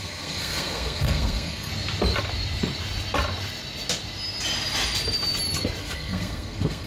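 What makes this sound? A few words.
footsteps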